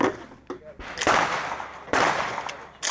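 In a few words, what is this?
shotgun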